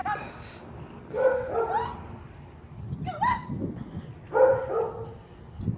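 A dog barking: a few short, high barks about a second apart.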